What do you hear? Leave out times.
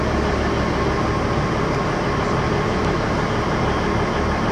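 Crane's engine running steadily while it holds a fibreglass pool shell on its cables.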